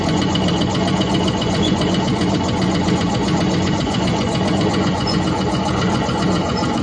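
Antique Gritzner treadle sewing machine running steadily, its needle stitching through a cloth rag with a fast, even mechanical clatter. It runs smoothly and quietly on its new belt after a little WD-40.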